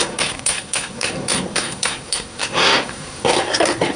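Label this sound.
hand drill chuck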